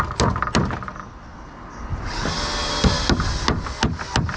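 Claw hammer driving nails into new pine roof boards: three blows, a pause of about two seconds, then about six quicker blows.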